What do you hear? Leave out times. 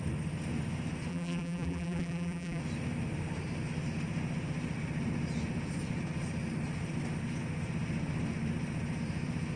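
Cabin noise inside a diesel passenger train running at speed: a steady low rumble from the engines and wheels on the rails, with a few faint ticks.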